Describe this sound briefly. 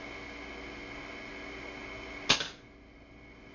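Hard plastic shell of a two-piece phone case being handled.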